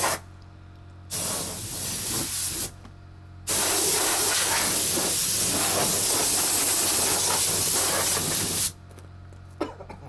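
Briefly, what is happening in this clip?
Compressed-air blow gun hissing in blasts as it blows dust out of a Kubota KX040 mini excavator's radiators.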